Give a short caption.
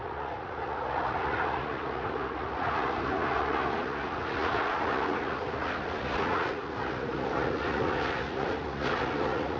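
Jet noise from two Blue Angels F/A-18 Super Hornets, each with twin General Electric F414 turbofans, running loud and steady through a slow, high-angle-of-attack pass.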